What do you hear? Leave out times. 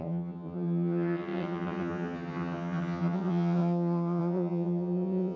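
Racing car engines working hard up a hillclimb course, each pitch climbing under full throttle and dropping back at every gear change. A Porsche 911 race car's flat-six comes first.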